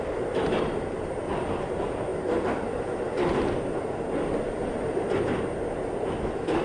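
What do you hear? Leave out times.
Keikyu New 1000 series electric train pulling away from a station, heard from inside the car.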